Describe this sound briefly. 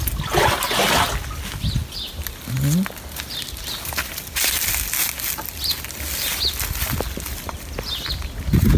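Water pouring and trickling into a plastic bucket, with scattered knocks and handling clicks.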